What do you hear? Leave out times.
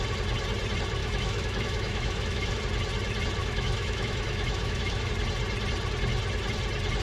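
Starter cranking a 1978 Chevrolet truck's 350 small-block V8 on a cold start after months of sitting.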